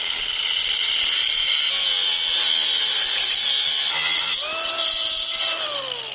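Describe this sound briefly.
Ridgid cordless angle grinder grinding metal off a bicycle's crank, a loud steady grinding hiss over the motor's whine, to clear a part that hits and won't let the drive turn.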